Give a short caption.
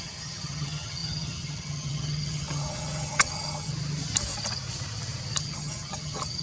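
Forest ambience.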